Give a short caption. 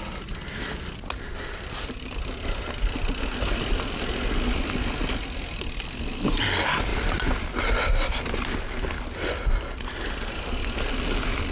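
Niner Jet 9 RDO mountain bike riding dirt singletrack: the tyres roll over the trail while the bike rattles and knocks over bumps.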